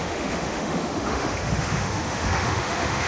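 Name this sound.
ocean waves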